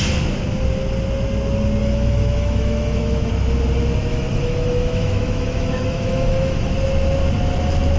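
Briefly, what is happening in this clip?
Iveco Eurorider city bus heard from inside the cabin: the Tector diesel engine rumbling, with a whine from the ZF 4HP Ecomat automatic gearbox rising in pitch as the bus pulls away.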